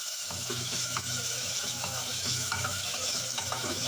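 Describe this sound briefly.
Chopped tomato frying and sizzling in hot oil in a pressure cooker pot. A wooden spatula stirs it.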